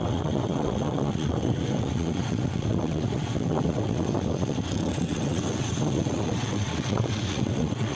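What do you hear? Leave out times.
Motorcycle engine running steadily under way, heard from the rider's seat as a continuous rush of engine and wind noise.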